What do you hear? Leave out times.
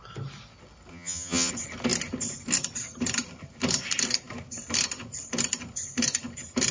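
Hand tools tightening the fixings of a combi boiler's new gas valve: metallic clicks and scraping.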